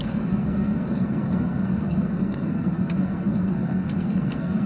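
Steady low hum of a running car heard from inside the cabin, with a few faint clicks of a mouthful of pasta being chewed.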